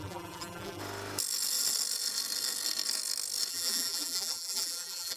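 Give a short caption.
Hacksaw cutting through a steel M8 threaded rod clamped in a vise: rapid strokes with a steady metallic ringing.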